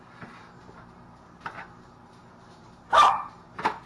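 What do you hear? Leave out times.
A dog barking a few times.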